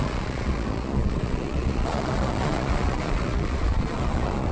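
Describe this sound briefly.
Gulf of Mexico surf breaking and washing up the sand, swelling and falling back with each wave, with wind buffeting the microphone as a steady low rumble.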